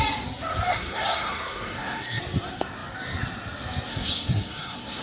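Birds chirping and calling faintly in short, repeated rising and falling notes. There is a brief low thump right at the start.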